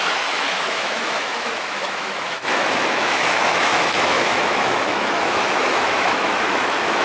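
Surf breaking on a shore: a steady rushing hiss of waves, cut off for an instant about two and a half seconds in and then going on, a little louder for a while.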